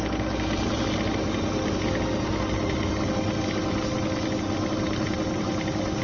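Wood lathe running with a steady motor hum while abrasive held by hand hisses against the inside of the spinning 3D-printed wood-PLA and epoxy cylinder.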